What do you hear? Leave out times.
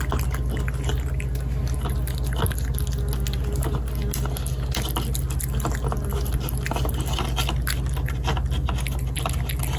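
Cat chewing its food from a plate, eating fast: a steady run of small wet clicks and crunches.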